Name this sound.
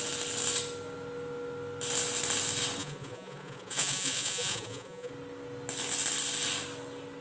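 arc welder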